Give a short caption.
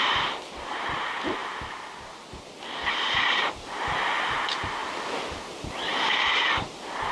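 A person's slow, heavy breathing, as of someone asleep.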